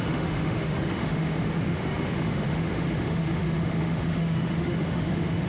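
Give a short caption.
Jet airliner cabin noise in flight: a steady drone of engines and rushing air with a low hum underneath.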